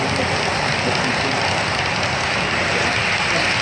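Model freight train's cars rolling past on the layout track, a steady clatter of wheels on the rails.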